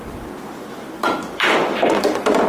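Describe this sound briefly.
Pool balls knocking on a table as a shot is played on the five ball.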